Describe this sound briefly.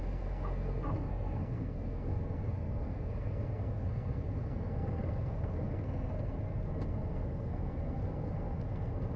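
Single-engine piston aircraft heard from the cockpit: the engine drones steadily at approach power.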